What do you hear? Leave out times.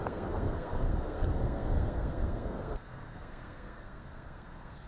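Hurricane-force wind and driving rain, with heavy gusts buffeting the microphone in a loud low rumble.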